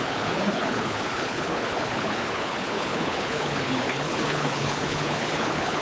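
Steady rush of surf and wind, with the faint, even hum of a stand-up jet ski's engine coming in about halfway through.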